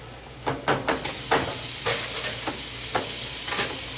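Diced vegetables frying and sizzling in a nonstick frying pan as a silicone spatula stirs them. The spatula scrapes and taps against the pan several times over the sizzle.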